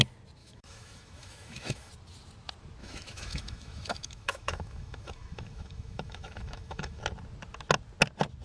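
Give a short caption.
A hand tool with a chrome socket extension and Phillips bit turning out a blower motor resistor screw under a car's dashboard: many small irregular metallic clicks and rattles, with a few louder knocks.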